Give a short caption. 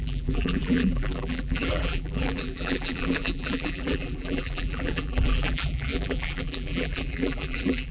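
Close-miked eating sounds: crunchy bites and wet chewing of spicy snow fungus in thick sauce, a dense run of sharp crackles. A wooden spoon scrapes the glass dish between mouthfuls.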